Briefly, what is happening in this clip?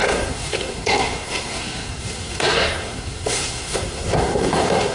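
Plastic access cover over the radiator cap of a Polaris Big Boss 6x6 ATV being worked loose and lifted out by hand: a series of sharp clicks and knocks with scraping between them.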